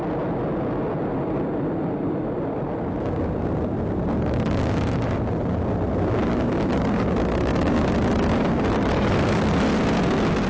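Atlas V rocket climbing on its RD-180 main engine and two solid rocket boosters: a steady, low exhaust roar that grows louder and starts to crackle about four seconds in.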